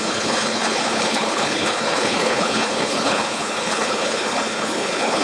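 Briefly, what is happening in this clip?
Steady jet engine and airflow noise inside a large jet's cockpit on approach, with thin high whines running through it that glide slightly lower in pitch a couple of times.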